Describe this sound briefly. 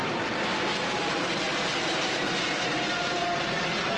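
Boeing 777 freighter's twin GE90 turbofans at takeoff climb power as the jet passes overhead: loud, steady jet engine noise with a few whining tones sliding slowly down in pitch as it moves away.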